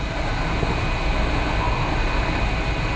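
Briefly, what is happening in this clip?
Hot air rework station blowing steadily on a circuit board to keep it hot, a rushing hiss with a faint high whine.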